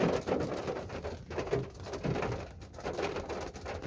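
Rain tapping faintly on a car's windscreen and roof, heard from inside the car as a soft haze of small ticks, with a few low cooing sounds among them.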